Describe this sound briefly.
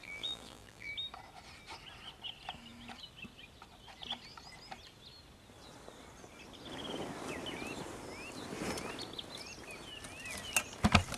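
Small songbirds chirping and singing in a faint dusk chorus over the marsh, with short whistled calls scattered throughout.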